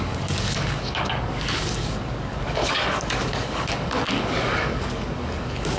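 Papers and folders being handled at a table: several short rustles and taps, the clearest about two and a half and three and a half seconds in, and a longer paper swish near the end, over a low steady room hum.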